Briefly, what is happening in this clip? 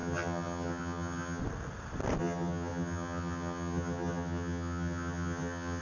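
Wind rumbling on the microphone over the steady noise of road traffic, with frequent sharp knocks and gusts as the camera is carried.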